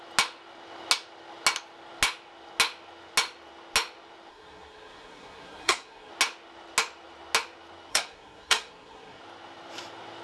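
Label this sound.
hammer on anvil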